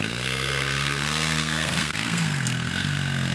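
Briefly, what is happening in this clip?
Pit bike engine revving up and backing off over and over as the bike laps a dirt track.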